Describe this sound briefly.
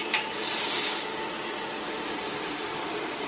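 Roller Grill CT 3000 conveyor toaster running with a steady hum, while a pizza and plates are handled.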